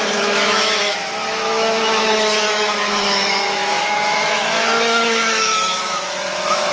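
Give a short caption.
A pack of two-stroke twin-engine racing karts running at speed, several high buzzing engines overlapping. Their pitch rises and falls over and over as the karts come past.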